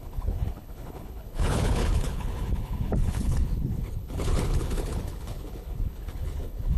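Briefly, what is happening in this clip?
A flock of pigeons feeding.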